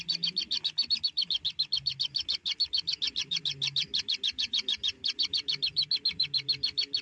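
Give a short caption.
Kingfisher nestlings begging.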